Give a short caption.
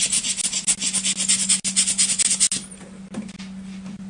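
An air blower blowing dust off photographic film negatives before scanning. It gives two long hissing blasts.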